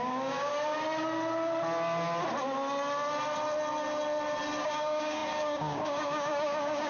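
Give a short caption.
Sauber C30's Ferrari V8 Formula One engine accelerating.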